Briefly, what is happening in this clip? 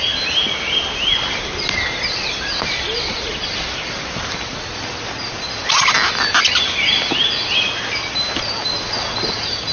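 Small songbirds singing.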